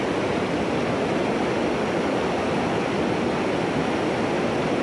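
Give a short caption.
Steady rush of creek water spilling over a low-head dam and running through shallow rocky riffles.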